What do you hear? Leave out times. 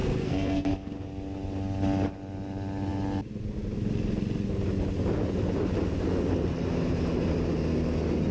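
Motorcycle engine running at road speed, its pitch rising and falling with the throttle.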